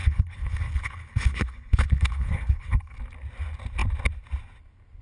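Yamaha YZ125 two-stroke dirt bike engine running at low speed as the bike rolls over rough ground, an uneven low rumble heard from a helmet camera, with scattered knocks and rattles. It eases off near the end.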